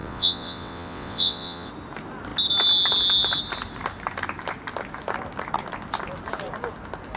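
Referee's whistle blown in two short blasts and then one long, loud blast, the usual signal for full time. Scattered clapping follows.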